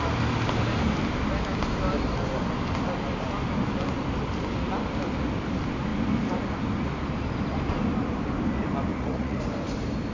Berlin: Vermessungspunkt Maybachufer / Bürknerstraße - Klangvermessung Kreuzkölln ::: 10.07.2010 ::: 04:25